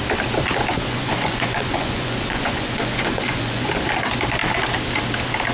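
Typing on a computer keyboard: a run of irregular key clicks, most rapid about three and a half to four and a half seconds in.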